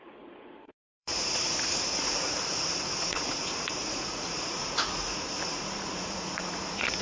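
Insects chirping in a steady, high-pitched chorus that cuts in abruptly about a second in, with a few sharp clicks over it.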